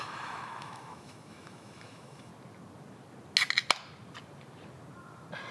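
Pull-tab of a drink can being cracked open: a quick run of sharp clicks about three and a half seconds in, ending in one loud snap with a brief hiss after it.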